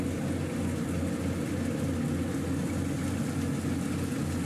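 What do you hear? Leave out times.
Kubota DC70 Pro combine harvester running steadily under load while driving and cutting rice: its diesel engine and threshing machinery make a loud, even, unbroken drone.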